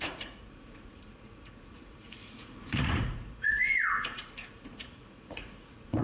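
A wooden barn door shuts with a heavy thud about two and a half seconds in. A short high squeak follows, stepping up and then sliding down. Softer single knocks come before and after.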